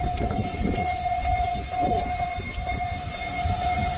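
Railway level-crossing warning alarm sounding one steady high tone as the crossing barrier lowers, signalling an approaching train. A low rumble runs underneath.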